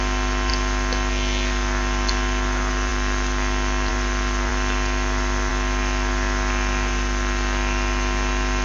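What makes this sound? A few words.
mains hum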